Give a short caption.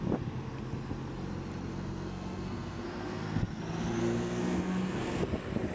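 Optare Solo SR midibus pulling away from a stop and accelerating past, its engine getting louder, with a thin whine rising in pitch as it gathers speed.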